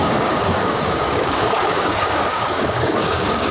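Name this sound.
waves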